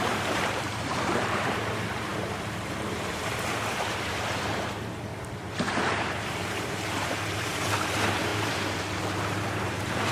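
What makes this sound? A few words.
surf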